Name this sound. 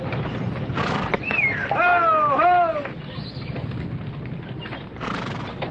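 horse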